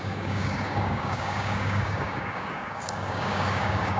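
Case IH Quadtrac tracked tractor working across the field some way off, pulling a cultivator: a steady low engine drone.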